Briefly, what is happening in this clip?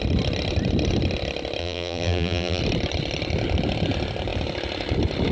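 Large R/C model triplane's engine idling on the ground, with wind buffeting the microphone in irregular gusts.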